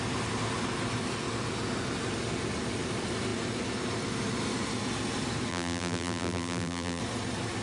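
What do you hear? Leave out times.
A 1997 GMC Sierra 1500's 4.3-litre V6 idling steadily, heard up close in the open engine bay.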